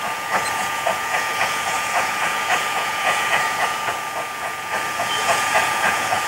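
Steam locomotive working a train of coaches as it approaches, with exhaust beats about two a second.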